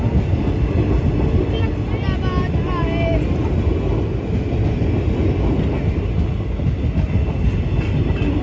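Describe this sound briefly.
Passenger train hauled by a WAG-9 electric locomotive passing at close range.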